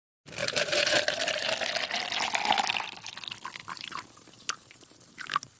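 Coffee poured in a thin stream from a copper cezve into a glass cup, splashing steadily with a pitch that rises as the cup fills. The pour tails off about two and a half seconds in, leaving a couple of last drips near the end.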